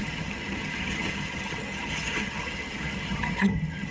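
Ice rink ambience: a steady hiss of many skate blades scraping and gliding over the ice, with faint crowd voices, and one sharp knock near the end.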